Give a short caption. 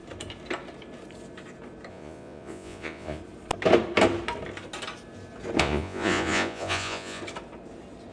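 Power supply cables being unplugged inside a desktop PC's steel case and the power supply unit pulled out: irregular clicks of plastic connectors and knocks and rattles against the metal chassis.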